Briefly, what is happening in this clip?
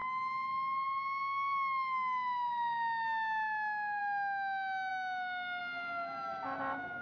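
Fire engine siren wailing slowly up and down, with several air horn blasts over it.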